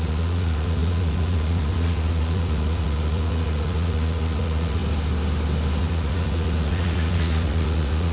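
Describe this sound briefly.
Single-drum vibratory road roller compacting a wet dirt road, its engine and drum making a steady low drone that slowly grows louder as it comes closer.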